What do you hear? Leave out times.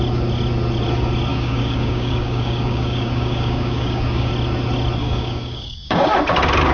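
Tractor engine running, cut into pieces.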